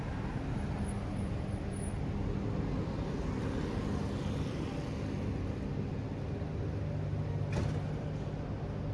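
Street traffic with a motor vehicle's engine running close by, a steady low hum. A single sharp knock comes about seven and a half seconds in.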